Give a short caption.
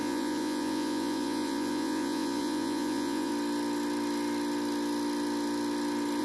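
Small electric high-pressure air compressor running steadily with a constant hum while compressing biogas from an inner tube into a propane tank.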